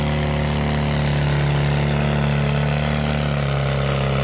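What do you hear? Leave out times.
Farmall Super H tractor's four-cylinder engine running steadily under load as it pulls a weight-transfer sled.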